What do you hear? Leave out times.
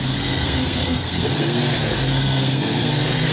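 Yamaha Nytro snowmobile's four-stroke triple engine running under way, its pitch rising and falling with the throttle.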